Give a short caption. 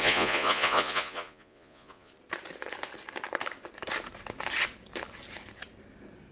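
A paper packet of graham cracker crumbs being torn open and handled.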